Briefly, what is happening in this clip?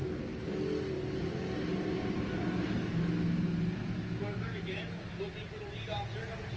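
A field of dirt-track race cars running at speed after a restart to green.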